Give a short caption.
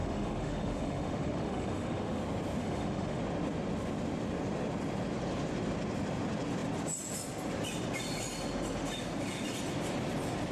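Diesel locomotive hauling a train of coaches past at close range.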